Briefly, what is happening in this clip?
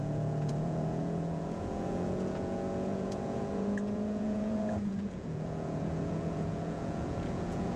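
Opel Corsa OPC's turbocharged 1.6-litre four-cylinder engine heard from inside the cabin on a track lap.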